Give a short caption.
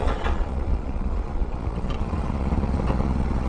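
Bajaj Pulsar NS200 single-cylinder motorcycle riding through traffic, with steady engine and road noise.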